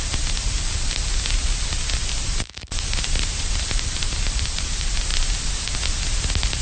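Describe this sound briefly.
Steady white-noise track: a low rumble under a thin hiss, flecked with small crackles.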